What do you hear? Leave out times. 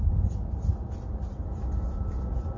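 Wind rumbling on the microphone.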